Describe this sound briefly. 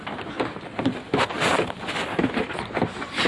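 Goats moving about in wooden-slatted pens: a busy run of irregular knocks, clatter and rustling.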